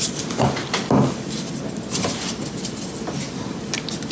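Two light knocks about half a second in, then faint rubbing and scraping of hands handling a plastic pepper shaker that is new and still sealed.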